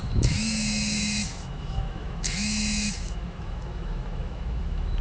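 Two steady low electric buzzes, the first a little over a second long and the second slightly shorter, about a second apart.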